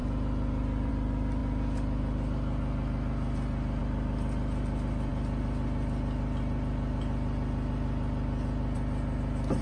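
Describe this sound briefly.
Steady motor hum with several low stacked tones, holding an even level throughout.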